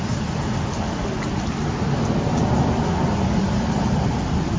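A steady low rumble, with faint light splashes of water from monkeys moving in a basin of water.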